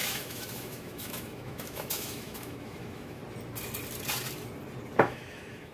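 Kosher sea salt being sprinkled over sliced zucchini and broccoli on a foil-lined baking sheet, heard as about four short hissing sprinkles of crystals on the vegetables and foil, then a sharp click near the end.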